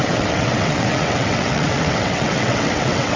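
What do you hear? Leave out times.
Whitewater cascade of a rocky stream running high after heavy rain: a steady, unbroken rush of water.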